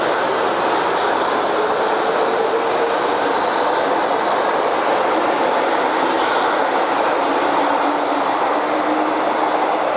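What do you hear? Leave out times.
Two São Paulo Metro trains on elevated track, one departing and one arriving: a continuous rumble and clatter of wheels on rail. A traction-motor whine rises early on as the leaving train speeds up. Later a whine falls as the arriving train slows into the station.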